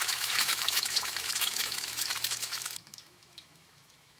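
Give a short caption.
An egg dropped into hot oil in a wok, sizzling loudly.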